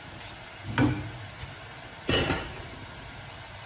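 Hot oil sizzling steadily as strands of besan sev deep-fry in a kadai, with a light click about a second in and a sharp metallic clank just after two seconds, the loudest sound.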